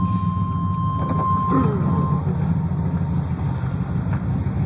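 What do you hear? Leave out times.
A 1994 Chevrolet K1500's built 350 TBI small-block V8.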